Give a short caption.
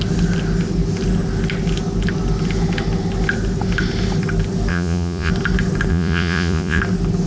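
Espresso dripping and trickling from a bottomless portafilter on a La Pavoni Europiccola manual lever machine into a shot glass during the pull: faint ticks and drips over a steady low hum.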